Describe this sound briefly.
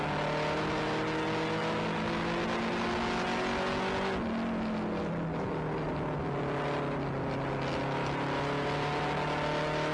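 The four-cylinder engine of a 1992 Toyota Celica GT race car, heard from inside its cabin, pulling hard with its pitch slowly rising along the straights.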